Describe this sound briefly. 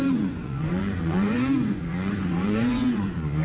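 Two-stroke snowmobile engine under load in deep snow.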